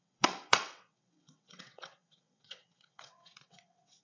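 A deck of tarot cards being shuffled by hand: two sharp card snaps about half a second in, then softer, irregular flicks and rustles of the cards.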